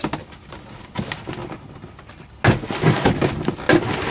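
Cardboard box being handled and opened on a workbench: quiet scraping and faint clicks, then a sudden loud knock a little over halfway through and a few more knocks after it.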